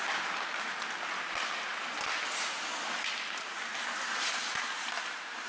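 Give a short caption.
Ice hockey skates scraping and carving on the rink ice in a steady hiss.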